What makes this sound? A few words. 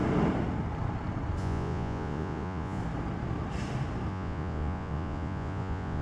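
ambulance engine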